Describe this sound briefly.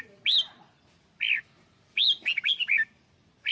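Red-whiskered bulbul singing: short, quick phrases of chirping notes, repeated again and again with brief pauses between them.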